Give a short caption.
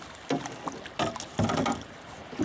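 Water splashing as a hooked striped bass thrashes at the surface beside a boat and is scooped into a landing net.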